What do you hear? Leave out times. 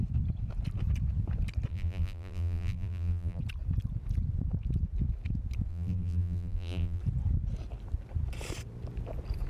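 A person chewing and biting stewed pork and raw vegetables close to the microphone, with many wet, smacking mouth clicks.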